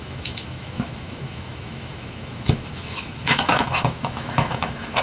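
Light clicks and rustling of small paper pieces and craft supplies being handled on a worktable. There is a pair of sharp clicks about half a second in, then a quick flurry of taps and rustles in the last two seconds.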